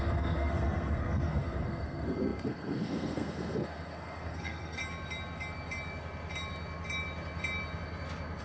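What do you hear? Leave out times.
EMD GP40-2 diesel locomotive's turbocharged 16-cylinder engine running.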